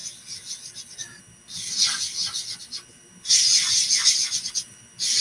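Marker scribbling on paper, colouring in dots on a ten frame in four separate stretches of about a second each, the first one faint.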